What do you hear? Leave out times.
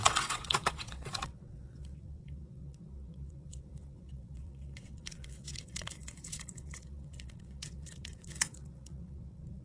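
Small clicks, scratches and taps of a plastic spudger prying and scraping inside an opened iPhone 6.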